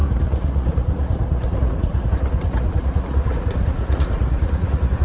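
A small engine running steadily with a rapid, even pulsing, after a sharp knock at the very start.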